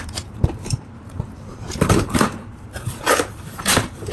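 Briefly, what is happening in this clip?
Irregular handling sounds from tools and parts being picked up and set down: scattered sharp clicks and taps with brief crinkling.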